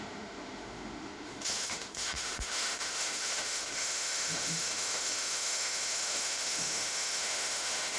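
Flux-core arc welding with self-shielded E71T-GS wire from a Redbo MIG-120 welder on galvanized square tubing. The arc strikes about one and a half seconds in and catches with a few sharp crackles. It then runs as a steady hiss for about seven seconds and stops shortly before the end.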